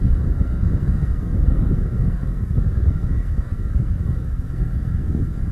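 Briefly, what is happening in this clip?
Kawasaki Versys 650 motorcycle at road speed, heard from a bike-mounted camera: a steady low wind rumble on the microphone, with the parallel-twin engine running underneath.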